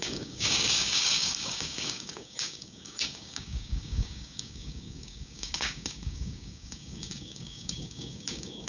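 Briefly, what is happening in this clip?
Campfire of dry twigs and grass catching and burning.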